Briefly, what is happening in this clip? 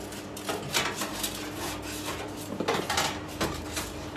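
Metal oven racks and a baking tray being fitted into a new stove's oven, clattering and scraping: a string of irregular clanks and knocks, with a faint steady hum underneath.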